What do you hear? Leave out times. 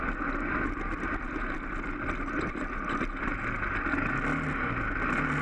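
Trail motorcycle engine being ridden over a dirt trail.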